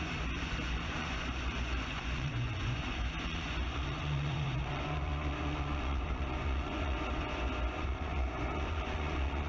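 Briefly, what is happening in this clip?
Spec Racer Ford GEN3 race car's engine running hard under full throttle, its note climbing slowly as the car pulls down a long straight, heard from on board with a steady rush of air and road noise.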